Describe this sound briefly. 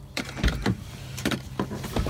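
Footsteps walking.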